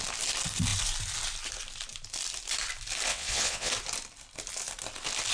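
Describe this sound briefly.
Crinkling and tearing of 2021 Donruss baseball card-pack wrappers as packs are opened and the cards handled.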